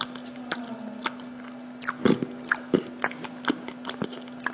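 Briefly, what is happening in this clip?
A person chewing bread close to the microphone.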